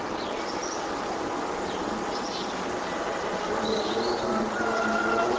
Recorder placed in front of my window.
Girardot, Cundinamarca, Colombia, 12 May 2012